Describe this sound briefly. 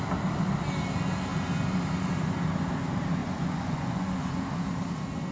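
Hyundai crawler excavator's diesel engine running steadily while it digs into the hillside, its note dipping and coming back several times as the load on the hydraulics changes, with a few faint knocks of rock.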